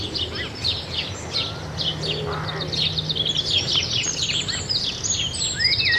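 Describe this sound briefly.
Several small songbirds singing and chirping in a busy garden chorus.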